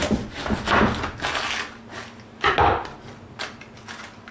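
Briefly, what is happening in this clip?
An onion being peeled by knife and fingers on a wooden cutting board: the dry papery skin crackles and rustles, with knife clicks and taps on the board.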